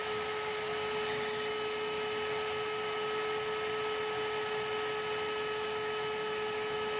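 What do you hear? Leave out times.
Drill press running at a steady speed, spinning a wooden wheel on a bolt mandrel while it is sanded round, a steady whine over a hiss.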